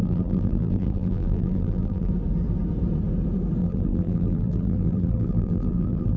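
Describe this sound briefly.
Airbus A320's jet engines heard from inside the cabin while the plane taxis.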